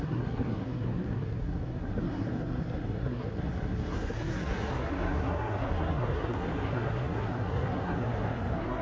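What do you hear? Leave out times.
Paramotor engine and propeller running steadily.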